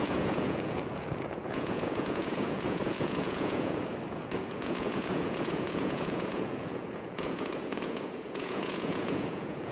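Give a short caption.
Fireworks display: aerial shells bursting and crackling in a dense, continuous barrage, the bangs and crackles overlapping without a break.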